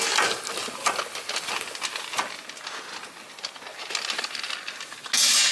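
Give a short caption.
A livestock guardian dog eating from a metal Chow Hound self-feeder: irregular clinks and knocks of kibble and feeder.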